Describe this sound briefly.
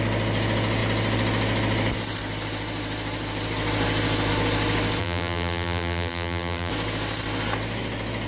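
MIG welder welding aluminium: a steady low hum with a dense hiss of the arc over it, changing abruptly a few times.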